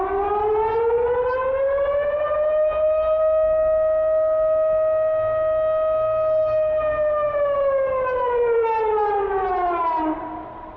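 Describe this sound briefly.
Civil defence warning siren sounding its wavy tone, the signal that a threat has occurred, sounded here as a test.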